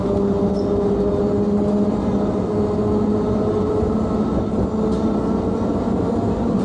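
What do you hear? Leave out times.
London Metropolitan tramcar 331 running along the track, heard inside its saloon: a steady rumble of wheels on rail with a few sharp clicks. Over it the motor and gear whine climbs slowly in pitch as the tram picks up speed.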